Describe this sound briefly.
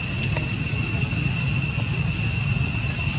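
Continuous high-pitched insect chorus, one unchanging drone, over a low steady rumble.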